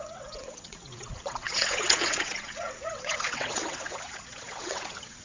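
Shallow river water splashing and trickling, with the loudest splash about one and a half seconds in.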